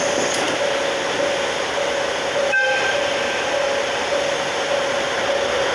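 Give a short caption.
Diesel train running at a station, with a steady hum.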